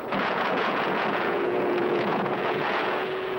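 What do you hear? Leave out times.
Dense battle din of gunfire and explosions.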